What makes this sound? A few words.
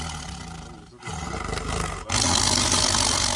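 big cat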